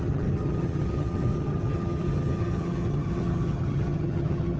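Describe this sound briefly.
Kawasaki ZX-4RR inline-four with a full Yoshimura exhaust under a hard third-gear roll-on.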